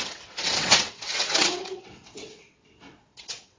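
Paper pages of a lined notebook being flipped through by hand, a quick rustling and riffling that lasts about two seconds.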